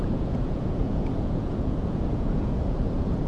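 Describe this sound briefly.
Steady low rushing of wind buffeting the microphone over moving river water, with a couple of faint clicks.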